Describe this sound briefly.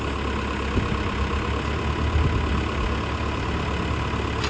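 Perkins diesel engine of a JCB 212S backhoe loader running steadily while the backhoe boom and bucket are worked.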